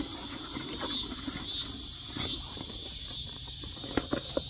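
A steady high insect chorus that swells and eases every second or so, with rustling as a tote bag is handled and a few sharp clicks near the end.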